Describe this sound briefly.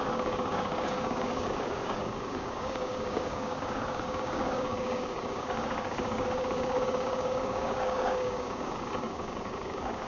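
Motorcycle engine running as the bike rolls along at low speed.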